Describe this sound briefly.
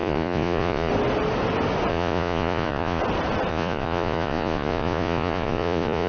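Emax 2205 2600kv brushless motor and propeller on a Wing Wing Z-84 flying wing, heard from the onboard camera: a steady low whine at part throttle under heavy wind rush.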